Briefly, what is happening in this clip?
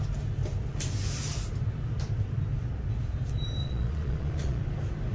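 Steady low rumble of background noise.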